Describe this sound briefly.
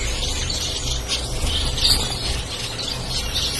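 Zebra finches calling in a cage: a busy chatter of short chirps.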